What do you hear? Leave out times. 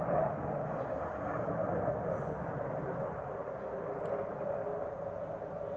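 Sukhoi Su-35 fighter jet flying low overhead on afterburner.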